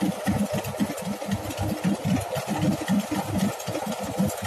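Rice combine harvester's engine running steadily under load as the machine drives forward, cutting standing rice.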